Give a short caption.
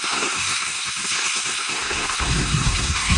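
Oxy-acetylene cutting torch cutting through steel, a steady hard hiss of the oxygen jet and flame that comes on abruptly at the outset.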